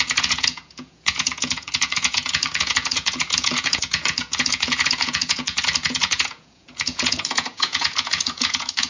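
Fast typing on a Keychron K2 mechanical keyboard fitted with clicky Gateron Blue switches: a dense stream of sharp key clicks. The typing breaks off briefly twice, about half a second in and again about six and a half seconds in.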